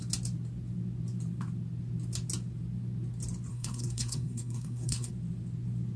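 Typing on a computer keyboard in short bursts: small clusters of key clicks with pauses between them, thinning out after about five seconds. A steady low hum runs underneath.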